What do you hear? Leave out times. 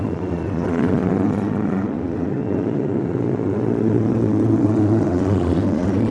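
Race car engines idling and running slowly on the track under a caution, a steady low drone with the odd short rise in pitch from a throttle blip.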